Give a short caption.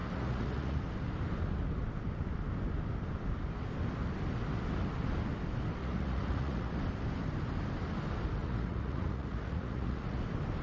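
Wind rushing over a model plane's onboard camera.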